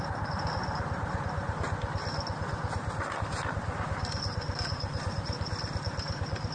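A small engine running steadily with a fast, even low pulse, and a thin high whine coming and going above it. A short knock about three seconds in is the loudest sound.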